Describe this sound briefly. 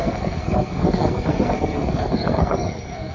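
Radio-controlled model bulldozer driving over loose dirt.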